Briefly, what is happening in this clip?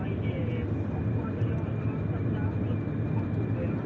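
Steady road and engine rumble of a moving vehicle, with a thin high whine held throughout.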